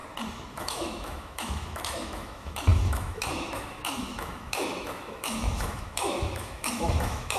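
Table-tennis rally: the ball clicks in a steady alternation off the bats and the table, about two to three clicks a second, with low thuds of the players' footwork on the hall floor.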